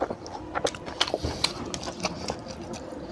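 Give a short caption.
Close-miked chewing and wet mouth sounds of a person eating oily mutton fat curry with rice, with many quick smacks and clicks.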